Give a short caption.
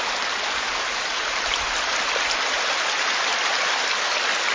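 A small forest brook babbling with a steady, gentle rush of water. The rush comes from air bubbles churned into the water as it flows.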